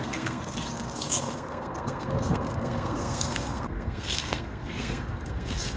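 Bone meal plus fertilizer being sprinkled by hand, the dry meal pattering faintly onto soil and gravel in a few short spurts.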